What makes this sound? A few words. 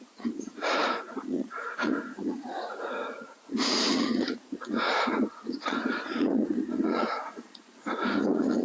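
footsteps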